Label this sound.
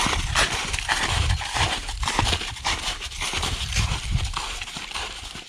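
footsteps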